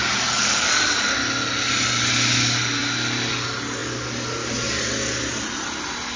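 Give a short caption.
Handheld power sander with a round pad running steadily against the car's steel roof, grinding the old paint off toward bare metal.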